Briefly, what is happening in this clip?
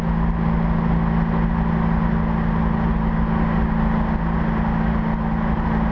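A 1965 Mustang GT350R pro-touring car's V8 engine droning steadily at highway cruise, with road and wind noise.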